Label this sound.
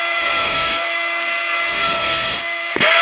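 power tool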